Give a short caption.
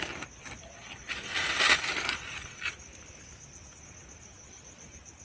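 Crickets chirring steadily in the background, a fast-pulsing high trill.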